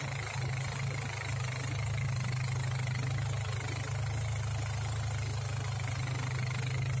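Motorboat engine running steadily under way, a low even hum with a steady hiss of water and wind over it.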